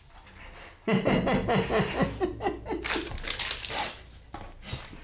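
A voice chuckling from about half a second in, then crinkling and tearing of a trading-card box's plastic wrap as it is handled and opened.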